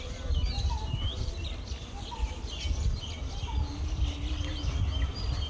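Several small birds chirping in quick short notes, over a low, uneven rumbling noise.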